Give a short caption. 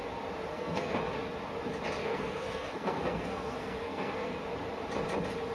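Diesel railcar running along single-track line, heard from inside the cab: a steady running hum with a constant mid-pitched tone, and scattered clicks from the wheels on the rails.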